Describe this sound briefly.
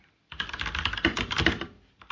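Royal Kludge RK R87 mechanical keyboard with its stock, unmodded RK Red linear switches and factory foam, typed on fast.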